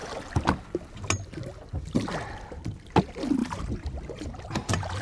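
Water lapping and sloshing against the side of a small boat's hull, with half a dozen scattered sharp knocks and clicks.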